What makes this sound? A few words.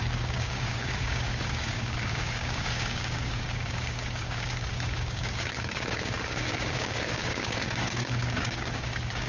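rain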